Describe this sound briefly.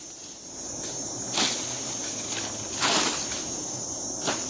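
Sharp woody cracks at irregular intervals, about a dozen in all, as overgrown forest undergrowth is cut back, over a steady high-pitched drone of insects.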